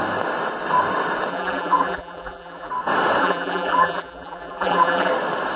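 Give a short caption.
WWVH shortwave time signal on 10 MHz, heard through a Toshiba TY-HRU30 portable radio's speaker.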